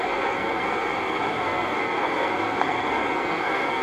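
Steady background noise: an even hiss with a faint low hum, unchanging throughout.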